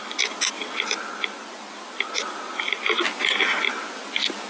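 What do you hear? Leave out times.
Rats squeaking in short high notes among scattered small clicks.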